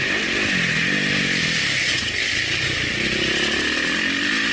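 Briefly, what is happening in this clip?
Motocross bike engine heard from an onboard camera, revving up and dropping back again and again as the rider works the throttle and gears along the track.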